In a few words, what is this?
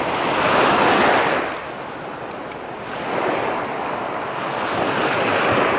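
waves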